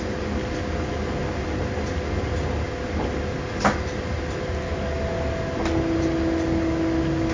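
Regional train running along the track, heard from inside: a steady low rumble with a steady hum. There is a single sharp click about three and a half seconds in, and a second, lower hum joins about five and a half seconds in.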